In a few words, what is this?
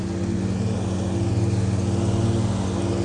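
lawn mower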